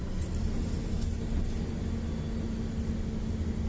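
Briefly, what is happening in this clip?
LiAZ-4292.60 diesel city bus in motion, heard from inside the cabin: a steady low engine drone and road noise.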